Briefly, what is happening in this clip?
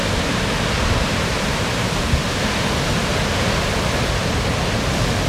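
Ocean surf: waves breaking and washing, a steady rushing noise with no distinct strokes.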